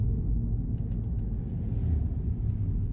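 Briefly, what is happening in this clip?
Stage 2 tuned Audi A3's engine running with a low, steady rumble as the car drives.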